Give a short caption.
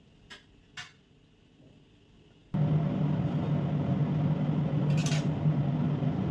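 A metal spatula clinks a few times against an iron tawa.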